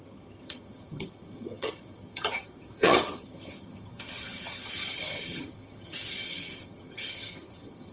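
Trading cards and their plastic sleeves and wrappers being handled on a desk: a few light taps and clicks, one sharp knock about three seconds in, then several short rustling slides.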